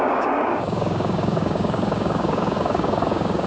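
Aircraft noise: a steady rush that, about half a second in, gives way to a rapid, even chopping pulse that holds steady.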